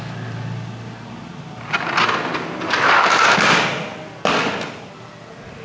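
Toy Lego bus rolling across a foam mat floor, making a rushing noise that builds and peaks about two and a half to three and a half seconds in. About four seconds in comes a sharp thud as the big padded cushion it ran up against topples onto the mat.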